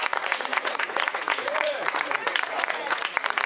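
Audience applauding, a dense patter of many hands clapping, with a few voices calling out over it.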